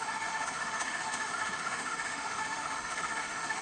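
KitchenAid stand mixer running steadily at low speed, beating cream cheese frosting with the confectioners' sugar mixed in; its motor gives an even hum.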